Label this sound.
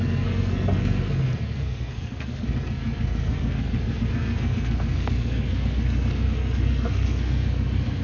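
vehicle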